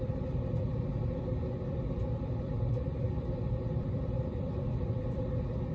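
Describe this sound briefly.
Hunter baseball-themed ceiling fan running, a steady low hum.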